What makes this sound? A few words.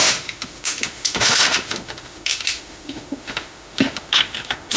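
air ratchet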